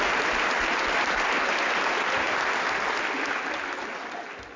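Concert audience applauding, a dense steady clapping that fades away over the last second or so.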